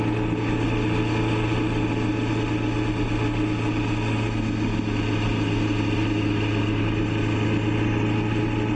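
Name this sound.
motorcycle engine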